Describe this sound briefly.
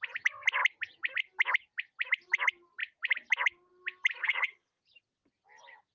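Quail calling.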